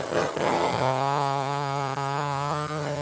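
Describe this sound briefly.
A vintage 68cc Lombard Super Lightning two-stroke chainsaw cutting through a log at full throttle. Its revs dip and swoop as the chain bites into the wood.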